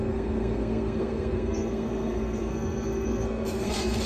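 Tormach 1100MX CNC mill running its spindle slowly at 500 RPM for warm-up: a steady machine hum, with a faint thin squeak for about two seconds in the middle and a rise in hiss near the end.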